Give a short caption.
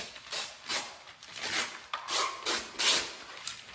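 Newspaper rustling as a sheet is handled, folded and pressed into a bird cage's floor tray.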